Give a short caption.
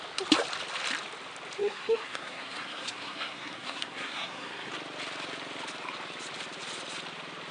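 People splashing and swimming in a shallow river over the steady rush of flowing water.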